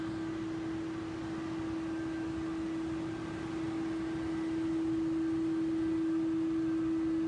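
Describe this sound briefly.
Takano B201 slitter rewinder running while slitting PE-laminated cup stock: a steady machine hum with one strong steady tone over a rushing bed.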